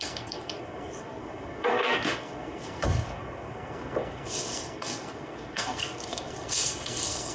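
Kitchen handling sounds while salt is measured out: light clicks, a clatter of a utensil or container about one and a half seconds in, a low knock just after, and a soft hiss near the end.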